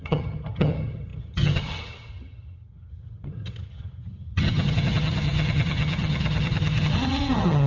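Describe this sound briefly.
Tools clanking and knocking on metal, with one sharp ringing knock.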